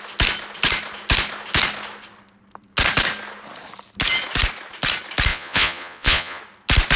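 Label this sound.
gunshots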